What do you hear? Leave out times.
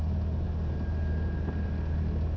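ATV engine running steadily at cruising speed, a loud even drone, over a rushing haze of tyres on gravel.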